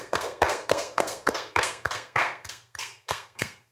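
Two people clapping their hands, about four or five claps a second. The claps grow quieter and sparser toward the end as one of them stops.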